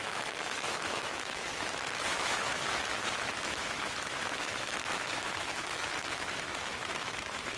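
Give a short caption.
Heavy rain falling on a tarp overhead, a dense steady patter that eases off gradually as the downpour lightens.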